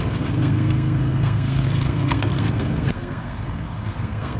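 A steady low engine hum that drops away about three seconds in, with scattered light clicks and scrapes of food being handled at the counter.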